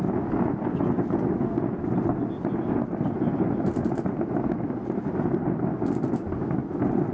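Aerial fireworks going off in a continuous rumble of booms and bangs, with quick bursts of high crackling a little past halfway and again a couple of seconds later.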